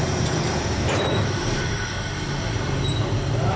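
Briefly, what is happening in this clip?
Lifting machinery running with a steady low hum while timber packs are loaded into a shipping container, with sharp metal knocks and clanks now and then; workers' voices come and go.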